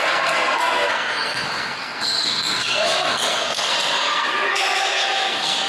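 Basketball game sound in an echoing gym: a ball bouncing on the hardwood floor, sneakers squeaking in short high chirps throughout, and players' indistinct shouts.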